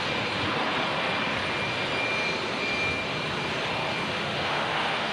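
Boeing 737 MAX jet engines running steadily as the airliner rolls along the runway: an even rushing jet noise with a faint steady high whine.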